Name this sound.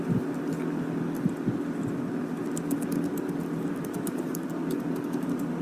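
phone typing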